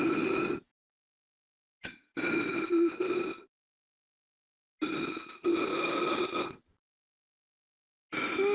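A person gasping for air in laboured breaths, four in all, each about a second long with a brief catch of voice in the throat, coming roughly every three seconds with dead silence between them.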